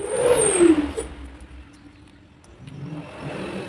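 A passing motor vehicle's engine, its pitch rising and then falling within the first second, with a lower steady hum after it.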